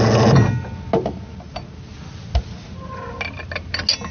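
A loud sustained sound stops about half a second in. Then a few separate metallic clicks and clinks, and a quick cluster of them near the end, from the windlass as the locking teeth between capstan and gypsy are wound down.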